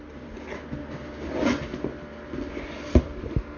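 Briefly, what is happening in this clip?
Cardboard shipping box being torn open by hand.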